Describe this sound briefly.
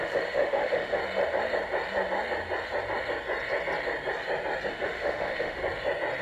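Garden-scale model of an RhB steam tank locomotive running with its sound unit chuffing rapidly and steadily.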